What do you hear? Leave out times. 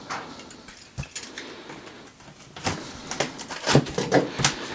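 Cardboard box being handled and opened.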